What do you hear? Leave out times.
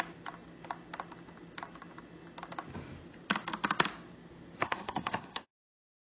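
Backspace key on a mechanical keyboard with brown-stem switches, pressed over and over in quick runs of clacks; its stabilizer is greased with dielectric grease above and below the wire to stop wire rattle.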